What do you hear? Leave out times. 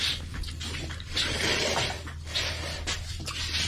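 Spoons and hands working on ceramic bowls and plates as people eat.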